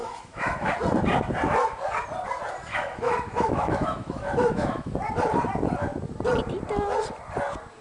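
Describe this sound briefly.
Dogs barking on and off, with people talking indistinctly.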